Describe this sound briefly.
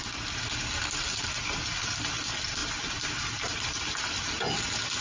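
Vegetable fritters frying in hot oil in a stainless steel frying pan.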